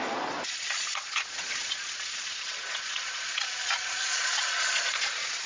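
Scattered sharp metal clicks and clinks of a ratchet and socket unbolting a VW Beetle's gear-shift lever, over a steady hiss. The loudest two come close together about a second in.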